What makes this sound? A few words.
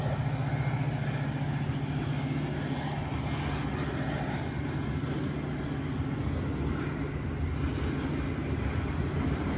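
freight train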